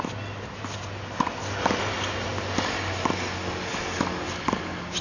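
Tennis ball being rallied against a practice wall: racket strikes, wall rebounds and court bounces come as sharp pops, several in pairs about half a second apart, over a low steady hum.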